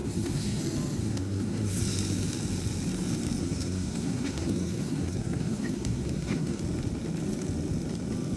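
Largemouth bass fillets and roe sizzling on the wire rack of a butane tabletop grill as they are laid on, the sizzle growing brighter about two seconds in, with a few faint crackles and a steady low hum underneath.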